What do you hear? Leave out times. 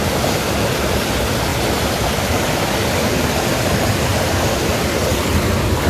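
Steady rush of flowing hot-spring water around the terraced pools, an even hiss with no breaks.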